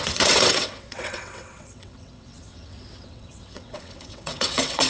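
BMX bike clattering onto asphalt as the rider bails, metal frame and parts rattling and ringing in the first second, then a second burst of clattering about four and a half seconds in.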